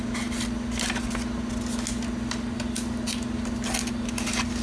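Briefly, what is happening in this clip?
Blue-handled scissors with metal blades cutting paper: a run of short, sharp snips at an uneven pace. A steady low hum sits underneath.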